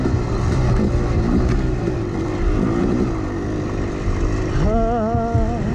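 Yamaha 250 two-stroke dirt bike engine running under way on a trail, its pitch rising and falling with the throttle. It holds a higher rev for about a second near the end.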